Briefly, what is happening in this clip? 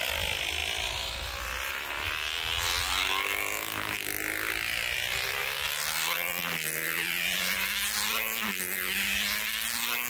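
Tether race car's small two-stroke engine being pushed off and building speed around the circular track.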